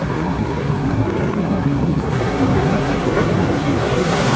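Go-kart running at speed on track, its small engine buried under heavy wind rush on the microphone; the rush turns brighter and hissier about two seconds in.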